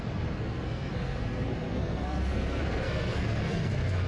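Urban street traffic noise with a low rumble, growing louder in the second half as a vehicle passes close by.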